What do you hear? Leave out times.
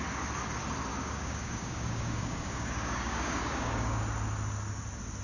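Street traffic: motor vehicles pass one after another over a steady low engine rumble.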